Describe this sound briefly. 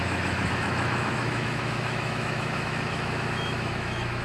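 Crane's diesel engine idling steadily.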